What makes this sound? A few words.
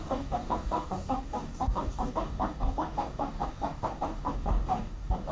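chicken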